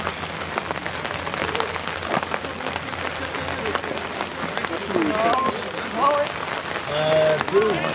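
Steady crackling patter of rain falling, made up of many fine drops. Voices call out a few times in the second half.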